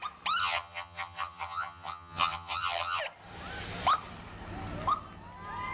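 Police motorcycle siren blipping in rapid short rising-and-falling whoops, several a second. It stops a little before three and a half seconds in, and a rush of noise follows as a motorcycle passes close.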